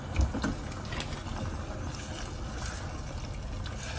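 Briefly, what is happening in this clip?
Kitchen cooking sounds.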